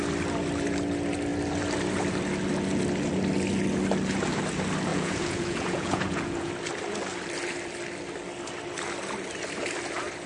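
Steady hum of a motorboat engine, fading somewhat in the second half, with wind noise and a few small knocks.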